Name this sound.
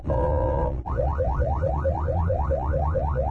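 siren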